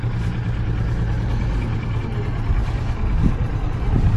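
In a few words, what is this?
vehicle engine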